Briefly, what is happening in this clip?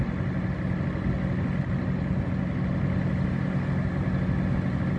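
Diesel engine of a Mercedes-Benz truck-mounted concrete pump running steadily.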